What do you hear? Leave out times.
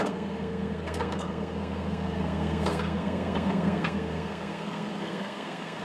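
2010 John Deere 50D compact excavator's engine running steadily under throttle as its boom, arm and bucket are worked hydraulically, with a handful of sharp knocks and clanks from the working machine scattered through.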